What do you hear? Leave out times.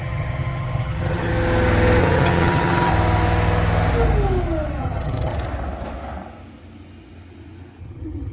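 Dyna firewood processor's engine running with split wood knocking on the conveyor.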